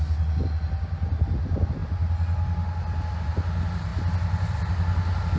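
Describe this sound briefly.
Norfolk Southern freight diesel locomotives approaching with a low, steady engine rumble that grows gradually louder as the intermodal train draws near.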